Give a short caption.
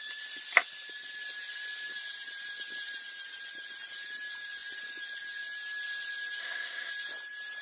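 Handheld rotary tool running at high speed with a thin cut-off disc working on a car gear shift knob: a steady high-pitched whine with a grinding hiss.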